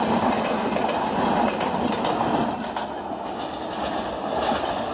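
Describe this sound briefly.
Red LHB passenger coaches of an express train passing at speed close by: a steady, loud rush of wheel and track noise with repeated clicks as the wheels run over rail joints.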